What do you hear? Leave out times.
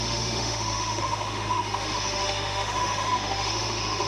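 Diesel engine of a JCB backhoe loader running under load as its front bucket pushes into a heap of soil.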